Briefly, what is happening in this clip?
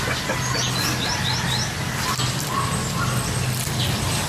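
Birds chirping.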